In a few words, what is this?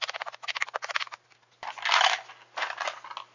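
keyboard case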